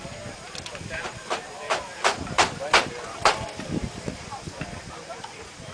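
A quick run of about eight sharp clicks or pops over two to three seconds, getting louder toward the middle, with faint voices in the background.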